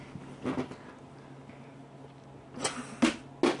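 Plastic water bottle flipped and landing in a miss: a few sharp knocks close together about three seconds in as it hits and tumbles, thrown too far to land upright.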